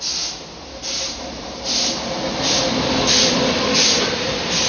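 Electric freight locomotive and its coal-loaded open wagons passing at speed. A steady rail rumble with a faint hum grows louder as the locomotive goes by, and a hissing pulse repeats about every three-quarters of a second.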